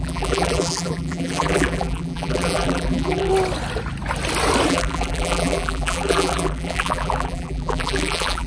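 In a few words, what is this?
water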